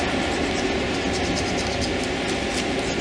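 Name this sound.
razor blade scraping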